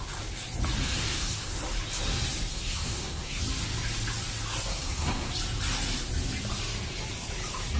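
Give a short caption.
Steady running water.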